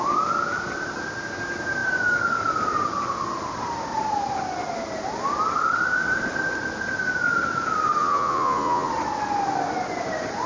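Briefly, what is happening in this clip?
Wailing siren.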